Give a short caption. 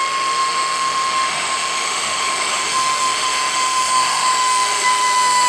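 Zipline trolley pulleys running along the steel cable: a steady high whine over a hiss, slowly getting louder.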